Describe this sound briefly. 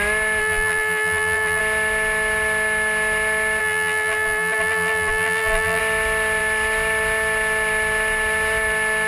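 Electric motor and propeller of a Dynam Hawk Sky RC plane whining steadily, heard up close from the onboard camera.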